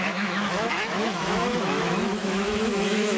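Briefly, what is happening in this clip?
Several 125cc two-stroke motocross bikes racing, their engines revving up and down in quick, overlapping waves of pitch.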